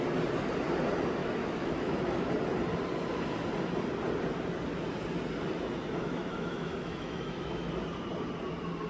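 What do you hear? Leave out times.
R211A subway train running along the platform, the rumble of its wheels on the rails slowly fading.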